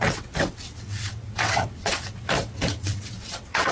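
Tarot cards being handled and shuffled in the hands: a few faint, irregularly spaced soft clicks and flicks, over a faint steady low hum.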